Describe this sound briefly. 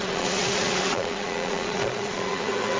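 Haas VF-3SS CNC vertical machining center running: a steady mechanical hum over a hiss.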